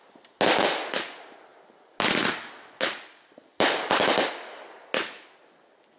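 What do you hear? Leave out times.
Aerial fireworks going off overhead.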